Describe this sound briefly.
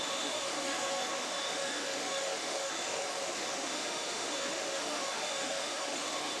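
Arçelik K 1766 1400 W electric meat grinder running steadily under load, its motor giving a constant pitched hum, as it regrinds minced meat into finer mince.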